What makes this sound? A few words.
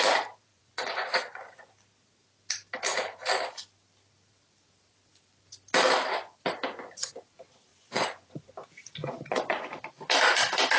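toy money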